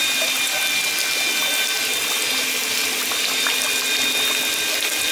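Steady rush of water running and pouring into a pool, even and unbroken, with faint steady high tones over it.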